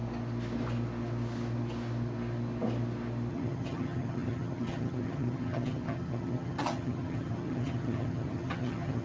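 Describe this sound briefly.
A forceful exhalation blown hard into a handheld spirometer's mouthpiece during a pulmonary function test: a sharp click.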